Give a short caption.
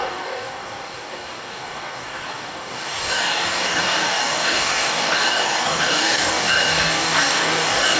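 Approaching CSX freight train.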